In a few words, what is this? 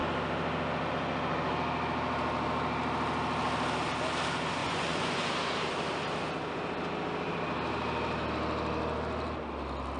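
tractor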